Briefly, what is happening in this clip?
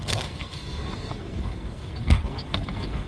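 Four-wheel-drive vehicle driving over rough ground.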